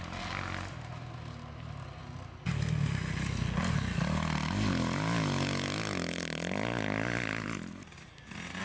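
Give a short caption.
Dirt bike engines revving hard, the pitch climbing and dropping as the riders open and close the throttle and shift through the gears.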